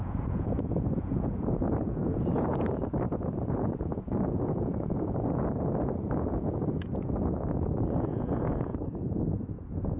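Wind buffeting the microphone in uneven gusts, over a rumble of road traffic.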